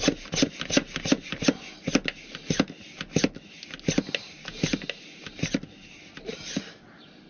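Hand-pumped vacuum oil extractor being worked by its plunger handle, quick rasping strokes about four a second that slow and stop about six and a half seconds in. The pump is pulling a vacuum in its bowl to draw the last of the old engine oil out of the sump.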